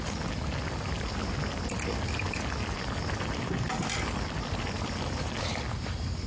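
Pork stew with tomato sauce simmering and bubbling in a wok, a steady wet bubbling. A few sharp knocks about four seconds in.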